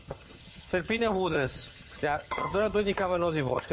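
Food sizzling in a frying pan as it is stirred, with small clicks of the utensil against the pan. A man's voice speaks loudly over it in short stretches.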